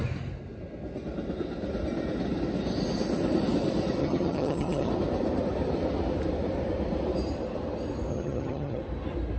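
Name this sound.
commuter train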